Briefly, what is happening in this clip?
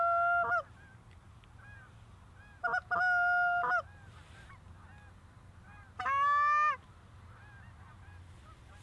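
Canada geese honking.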